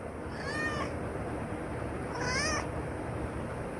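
A domestic cat gives two short, quiet meows with a wavering pitch, about two seconds apart, answering when spoken to.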